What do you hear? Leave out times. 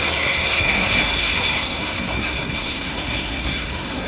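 Dortmund Stadtbahn light-rail car running along the track below, a steady rumble and hiss of wheels on rails.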